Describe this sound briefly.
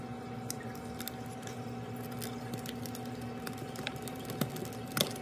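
Scattered light clicks and taps of the I-Dog pup's hard plastic head parts being handled and fitted together, a faint steady hum under them.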